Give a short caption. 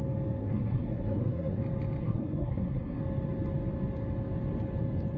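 Airliner cabin noise during the climb after takeoff.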